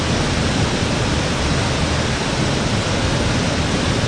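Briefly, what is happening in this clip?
A small trowel scraping and digging in gravel and mud on bedrock.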